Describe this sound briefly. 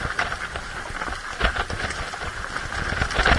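Enduro dirt bike rolling slowly down a steep, rocky singletrack.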